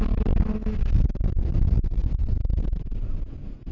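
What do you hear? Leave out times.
Racing engines revving hard and passing on a track, their pitch climbing and dropping again and again as the vehicles accelerate, shift and lift off.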